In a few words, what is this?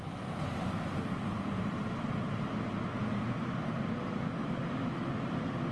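fire truck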